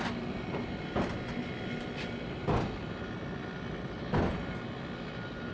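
Electric refrigeration vacuum pump running steadily, pulling a car's air-conditioning system down to deep vacuum before it is charged with refrigerant. Three short sharp knocks come about a second and a half apart.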